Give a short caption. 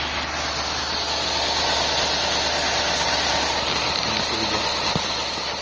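V8 car engine idling steadily, with a constant low hum and a hiss of belts and accessories.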